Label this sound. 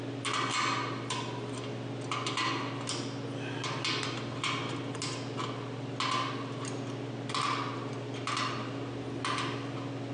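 wrench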